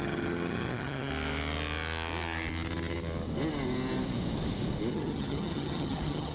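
Yamaha RX-King 135cc two-stroke single-cylinder engine running under way. Its pitch climbs and then drops back sharply several times as the throttle is worked, over a low wind rumble on the microphone.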